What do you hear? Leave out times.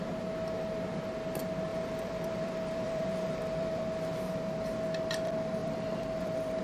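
A steady mechanical hum with a constant mid-pitched tone, with a few short, sharp metal clicks scattered through as a chrome motorcycle engine cover and its bolts are handled with a T-handle hex driver.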